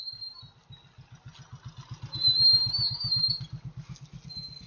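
An engine running with a rapid, even beat, loudest around one and a half to three and a half seconds in, with thin high tones above it.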